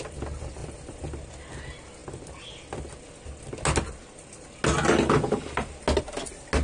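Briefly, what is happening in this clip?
Scattered small clicks, taps and scrapes of an induction cooker's plastic casing and test leads being handled on a workbench.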